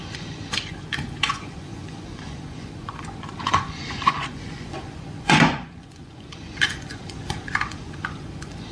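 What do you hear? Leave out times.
Eggs being cracked open by hand over a frying pan.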